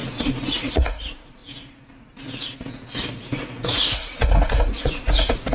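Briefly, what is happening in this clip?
Typing on a computer keyboard: irregular runs of quick key clicks.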